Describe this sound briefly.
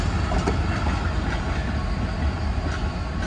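Freight cars and caboose rolling past on the track: a low rumble of wheels with scattered clicks over the rail joints, fading steadily as the train moves away.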